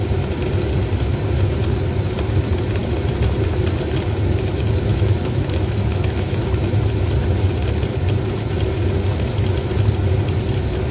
time to boil eggs or to cook pasta
cooking, kitchen, stove